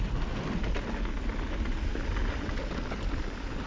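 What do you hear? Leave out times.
Mountain bike tyres rolling fast over loose dirt and gravel, a continuous crunching hiss dotted with many small clicks and rattles from stones and the bike. A heavy low rumble from wind on the camera microphone runs underneath.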